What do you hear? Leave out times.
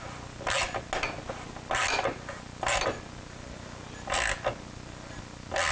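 Ratchet wrench worked in short raspy back-and-forth strokes, running down bolts during motorcycle reassembly.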